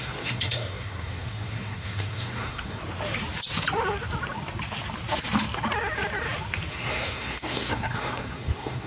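Young macaques squealing in short, sharp high-pitched cries as they tussle over a baby. The three loudest cries come about three, five and seven seconds in.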